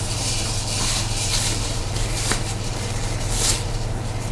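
Steady low electrical hum, with soft rustling of a cloth nappy being folded and handled a few times.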